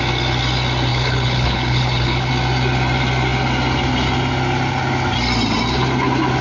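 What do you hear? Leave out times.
Komatsu bulldozer's diesel engine running steadily.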